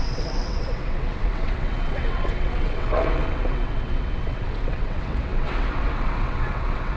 Tianjin Road, Shanghai - Construction site noise
Construction site noise, Traffic Sound, Binaural recording, Zoom H6+ Soundman OKM II
Shanghai, China, 3 December, 11:05